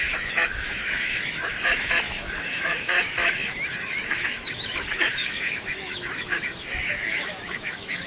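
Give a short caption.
A flock of mallards calling, many short quacks overlapping without a pause.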